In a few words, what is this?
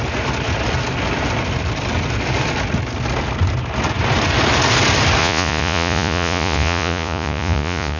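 rain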